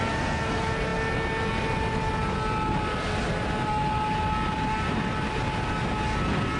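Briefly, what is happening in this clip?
Yamaha R6 inline-four with an Akrapovič full-system exhaust running at high revs while riding at speed, under heavy wind rush on the onboard microphone.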